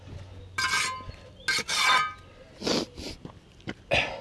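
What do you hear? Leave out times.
Metal mason's trowel scraping mortar and tapping on hollow concrete blocks while a course is laid and bedded. It comes as irregular short scrapes and clinks, some with a brief metallic ring.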